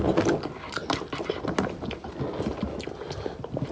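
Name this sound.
chewing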